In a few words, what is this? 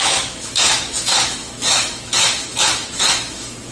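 spice grinder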